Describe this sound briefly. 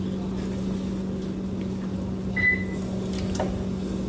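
Light, scattered clicks of a spatula and lid against a large cooking pot while rice is stirred into broth, over a steady low hum.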